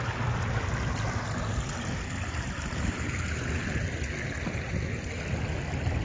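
Creek water flowing, a steady rushing noise with a constant low rumble underneath.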